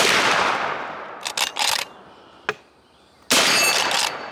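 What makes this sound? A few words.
rifle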